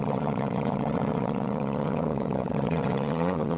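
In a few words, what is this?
kart engine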